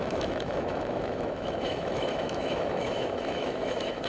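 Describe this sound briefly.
Steady rushing noise of a bicycle rolling along a paved path, tyres and passing air, with scattered light clicks and rattles.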